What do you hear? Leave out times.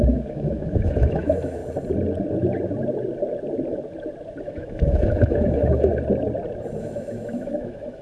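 A swimmer's breathing heard underwater through a camera housing.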